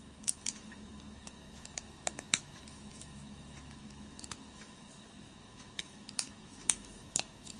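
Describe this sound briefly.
Snap-fit plastic model-kit parts clicking and snapping as the halves of a Gunpla beam rifle are pressed together and handled. About a dozen sharp, irregular clicks come in two clusters.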